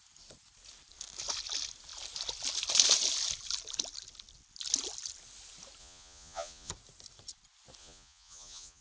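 Hooked peacock bass splashing and thrashing at the water's surface, strongest about three seconds in, with a few short clicks and knocks afterwards.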